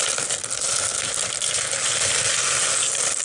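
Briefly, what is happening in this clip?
A large heap of sewing buttons being raked, scooped and poured back by hand: a dense, continuous clatter of buttons clicking against one another.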